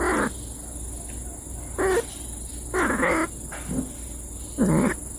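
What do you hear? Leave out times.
Domestic cats yowling.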